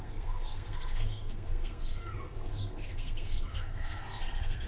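Small birds chirping in the background: repeated short, high chirps mixed with a few brief sliding calls, over a steady low hum.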